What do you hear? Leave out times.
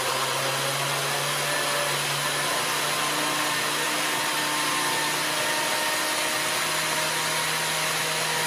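Old Oster countertop blender pureeing fresh strawberries with a little water: the motor speeds up as it starts, runs steadily with a loud whirring.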